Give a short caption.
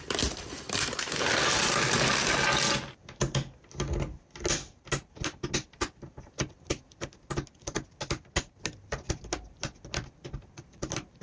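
Toy packaging being handled and opened: rustling and tearing with sharp knocks.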